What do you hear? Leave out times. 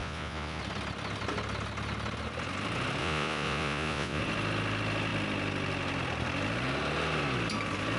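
Sonalika DI-50 RX tractor's diesel engine running.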